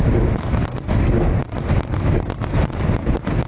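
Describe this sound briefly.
Aerial firework shells bursting in a dense barrage, deep booms overlapping without pause and sharp pops all through.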